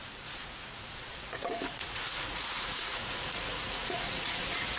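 A cast iron pot being set onto a small wood fire. A few light clicks come with short metallic rings from its wire bail handle, and there are brief bursts of hissing between them.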